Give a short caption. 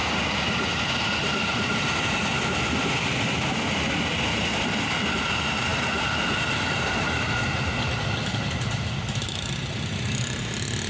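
Electric commuter trains (KRL Commuter Line EMUs) running past, with a steady noise of wheels and motors on the rails.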